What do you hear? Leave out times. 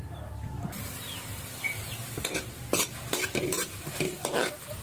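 A metal spoon scraping and clinking against a steel wok, stirring onion, garlic and tomato sautéing in oil, over a steady sizzle. The strokes come irregularly.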